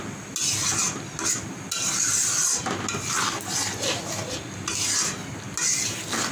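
A metal spatula stirring and scraping through thick sugar syrup and mango pieces in a pan, in repeated irregular strokes about once a second.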